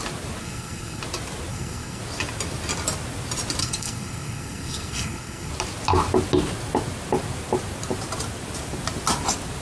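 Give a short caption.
Tiny scissors snipping parts off a thin metal model-kit sheet, with light clicking and rattling of the metal as it is handled. The snips are sparse.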